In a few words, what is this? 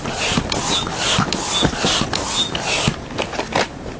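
air pump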